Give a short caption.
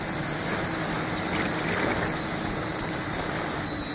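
Tricopter's brushless motors spinning Graupner 9x5 tri-blade propellers in flight.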